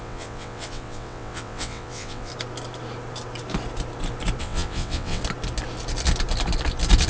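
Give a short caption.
Steel wave rake pick being raked in and out of a laminated steel padlock's pin-tumbler keyway against tension from a tension wrench: a long run of quick irregular metal clicks and scrapes as the pins are struck.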